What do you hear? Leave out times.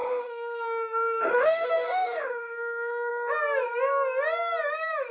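Two Alaskan malamutes howling together in long, wavering howls, their voices often overlapping.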